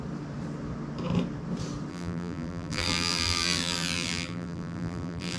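Electric precision screwdriver whirring for about a second and a half, its pitch sliding down as it runs, while backing a screw out of a small MP3 player. A few light clicks of tiny parts before and after.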